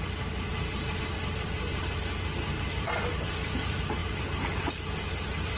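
Steady low motor hum like an idling engine, with a few sharp light clicks and taps from the skewering and handling of food, the loudest about three seconds in and another about four and a half seconds in.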